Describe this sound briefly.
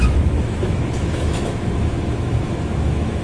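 Vintage heritage tram running along its line, heard from inside the car.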